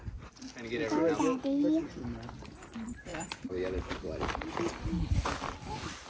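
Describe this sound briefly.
Indistinct voices of people chatting, with wind rumbling and buffeting on the microphone.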